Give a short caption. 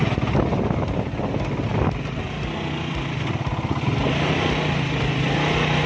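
Small motorcycle engine running steadily.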